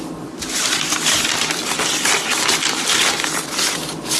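Sheets of paper rustling and crinkling as they are handled. The rustles come as quick, irregular crackles starting just under half a second in.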